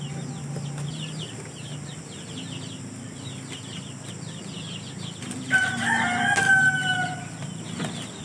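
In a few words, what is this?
rooster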